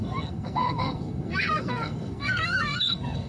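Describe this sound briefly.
Distant voices calling and talking across an open field.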